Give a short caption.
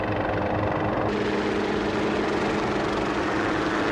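Helicopter engine and rotor running steadily.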